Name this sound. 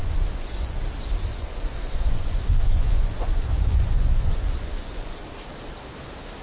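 wind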